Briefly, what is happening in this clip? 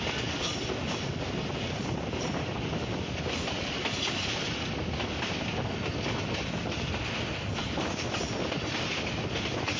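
Diesel-hauled passenger train running along the track, heard from a coach: a steady loud rumble and clatter of wheels on rail.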